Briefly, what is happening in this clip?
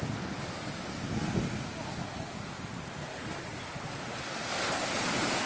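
Small sea waves breaking and washing up a beach, with wind on the microphone.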